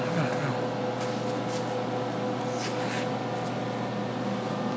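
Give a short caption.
Steady machine hum from a running industrial ultrasonic cleaning line, with a few fixed tones. A handful of brief rustles or footsteps sound over it.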